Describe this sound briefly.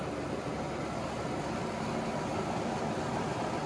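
Cabin noise of a 1946 Cessna 140 in flight: its small four-cylinder piston engine and propeller running steadily with wind rush.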